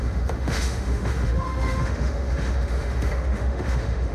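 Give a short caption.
Train running with a steady low rumble.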